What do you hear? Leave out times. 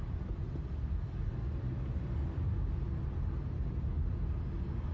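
Steady low rumble of a car's engine and tyres heard from inside the cabin while driving.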